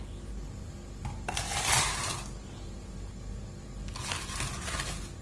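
Ice cubes scooped with a plastic scoop and tipped into a plastic cup of chocolate tea: two rattling bursts of ice, about a second in and again about four seconds in.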